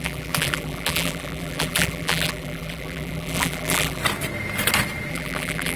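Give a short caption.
Irregular light clicks and crackles of a stick scraping and prodding a charred, fire-roasted bundle on fresh leaves, the burnt crust cracking and the leaves rustling under it.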